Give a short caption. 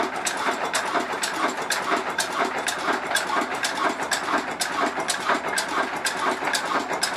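Old Ruston Hornsby stationary diesel engine running steadily, with an even, rapid clatter of ticks from its valve gear and fuel pump.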